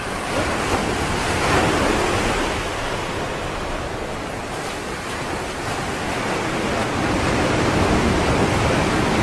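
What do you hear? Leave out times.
Ocean surf washing onto a rocky shore.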